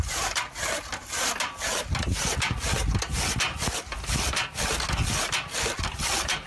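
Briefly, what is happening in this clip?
Hand-cranked chaff cutter with a large flywheel chopping green fodder: a fast, even rhythm of sharp chopping strokes as the blades slice through the bundles.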